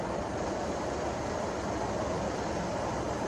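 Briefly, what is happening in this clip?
Steady outdoor background noise with no distinct events, only a few faint ticks.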